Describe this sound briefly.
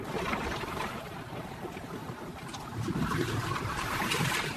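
Wind rushing over the microphone while riding along a road.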